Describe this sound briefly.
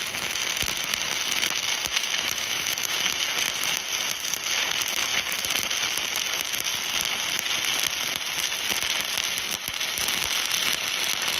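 Shielded metal arc welding with a 1/8 inch 7018 stick electrode at 120 amps, run vertical-up: a steady, faint crackling sizzle from the arc.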